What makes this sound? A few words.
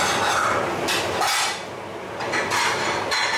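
utensils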